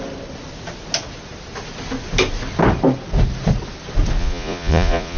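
Handling and movement noise: scattered knocks, clicks and low thuds as a person gets up from a chair and steps toward the camera with an acoustic guitar. They start about a second in and come thicker from about halfway.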